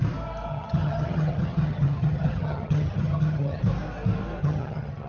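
A football supporters' bass drum beating a steady rhythm of dull low thumps, about two to four beats a second.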